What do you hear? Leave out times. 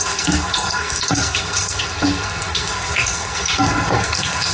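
Battered prawns deep-frying in hot sunflower oil: a sizzle with irregular crackles and pops, along with occasional light knocks of a spatula in the pan.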